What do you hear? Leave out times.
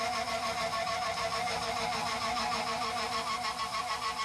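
A 4-inch side milling cutter on a Tormach PCNC 1100 mill cutting slots into an aluminum heat sink, a steady, fast-pulsing cutting sound.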